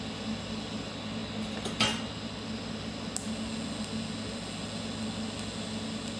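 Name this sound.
welding arc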